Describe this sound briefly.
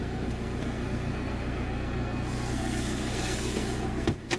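Opel Zafira's 1.9 CDTI 8-valve diesel (Z19DT) cold-started at about −5 °C, heard from inside the cabin: a few clicks.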